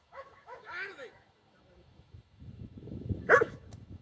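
A working dog gripping a helper's bite suit lets out high-pitched whining yips about half a second and a second in. Low rumbling builds over the last second and a half, topped by one sharp, loud bark near the end.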